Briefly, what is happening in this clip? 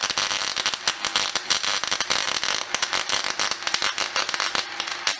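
Electric arc welding on thin-wall steel box section.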